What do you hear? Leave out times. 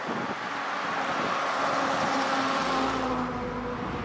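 Road traffic noise: vehicle engines running steadily.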